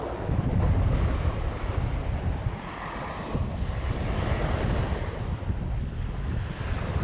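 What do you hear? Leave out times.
Ocean surf washing onto the beach, swelling louder a few times as waves break, with wind buffeting the microphone.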